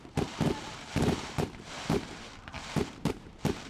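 Fireworks going off in quick succession: an uneven string of sharp bangs and pops, about three a second, as shots launch and burst.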